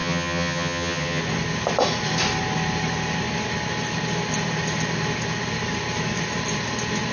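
Steady low kitchen background hum, with a short falling chirp about two seconds in and a faint steady tone after it. Faint light ticks of furikake flakes falling from the shaker into a stainless steel bowl.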